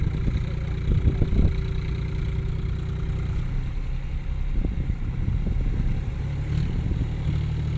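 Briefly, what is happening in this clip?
John Deere 4WD tractor's diesel engine working under load as it drives a rotavator through deep, waterlogged mud.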